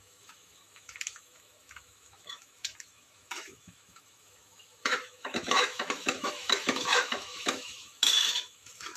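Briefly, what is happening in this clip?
Steel spoon scraping and clinking against the inside of a pressure cooker as a thick masala is stirred.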